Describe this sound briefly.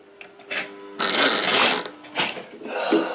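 Model railway diesel locomotive hauling container wagons along the track.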